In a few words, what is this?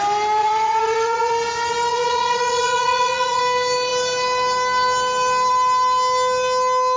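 tornado siren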